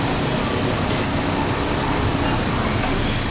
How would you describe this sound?
Soundscapes > Urban
Afternoon thunderstorm on a Filipino suburb. I made this recording at about 5:55PM, from the porch of a house located at Santa Monica Heights, which is a costal residential area near Calapan city (oriental Mindoro, Philippines), while a thunderstorm was coming. So, one can hear the neighbour’s daily life (activities and conversations), distant dogs and cicadas, the nearby church bell ringing (at #4:02), some vehicles passing by in the street, while the thunder is rolling and the rain coming. Recorded in August 2025 with a Zoom H5studio (built-in XY microphones). Fade in/out applied in Audacity.